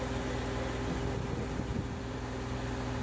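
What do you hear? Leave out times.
An engine running at a steady speed.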